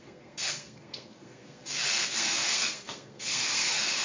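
Aerosol hairspray can spraying in short hissing bursts: a brief puff about half a second in, then two bursts of about a second each.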